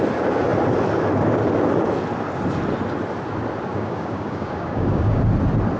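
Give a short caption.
Boeing 777 twin jet engines at takeoff thrust as the airliner climbs out.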